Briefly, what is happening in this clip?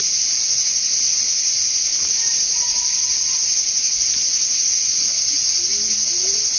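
A steady, high-pitched insect chorus, unbroken and even in level.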